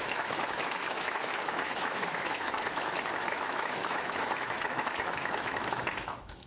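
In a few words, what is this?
applause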